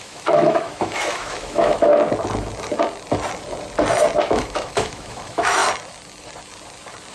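Kitchen clatter: pots, dishes and utensils being handled and set down, about half a dozen knocks and clanks with a little ringing, then a quieter stretch in the last couple of seconds.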